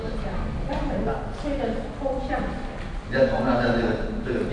舊百吉隧道, Daxi Dist. - into the old tunnel
Go into the old tunnel, Tourists, Traffic sound
Taoyuan City, Daxi District, 舊百吉隧道